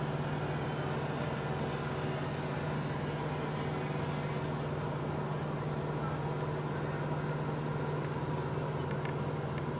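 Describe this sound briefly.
A steady, even machine hum with a strong low drone and fainter higher steady tones above it, unchanging throughout.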